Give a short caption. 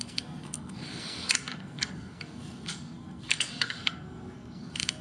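Metal hand tools clinking as a wrench and a socket are worked on the bolts of a motorcycle's clutch lever perch: a string of sharp metallic clicks and taps, some in quick clusters.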